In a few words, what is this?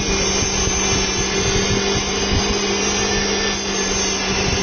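mixer grinder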